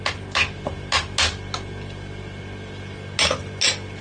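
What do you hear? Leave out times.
A metal spoon clinking and scraping against a stainless-steel pan in irregular taps while filling is spooned into slit eggplants.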